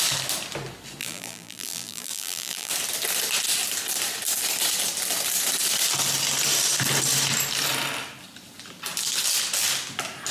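Plastic Lego parts bag crinkling as it is handled and torn open, then small plastic Lego pieces clicking and clattering as they are spread on a wooden table near the end.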